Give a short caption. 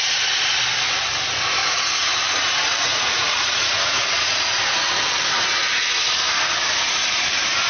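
Steam hissing from the cylinder drain cocks of 6029, an NSW AD60-class Beyer-Garratt steam locomotive, as one loud, steady hiss.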